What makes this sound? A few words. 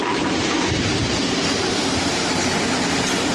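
motor housing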